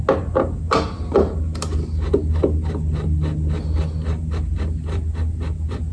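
A few loud knocks and clicks of hands handling the clock in its case in the first second and a half. Then the Aikosha 30-day clock's movement ticks steadily, about three ticks a second, over a low hum.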